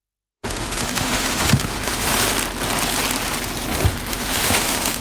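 Clear plastic packaging bag crinkling and cardboard box flaps rustling as a bagged handbag is lifted out of a shipping box, with a couple of light knocks. The sound starts about half a second in.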